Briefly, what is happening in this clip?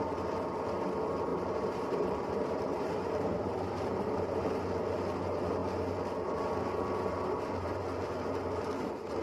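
Motorcycle cruising at highway speed: a steady engine drone and wind rush, its pitch drifting slowly up and down.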